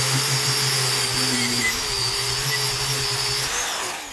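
Angle grinder with a wire cup brush running against a rusty weight plate, stripping off rust and the old coating. It runs at a steady pitch, then is switched off and winds down near the end.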